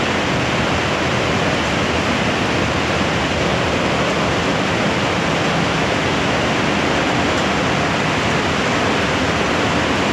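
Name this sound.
rain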